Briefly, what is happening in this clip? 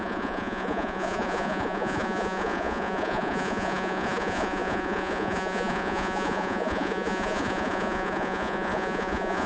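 Saint Petersburg metro train pulling out of the platform.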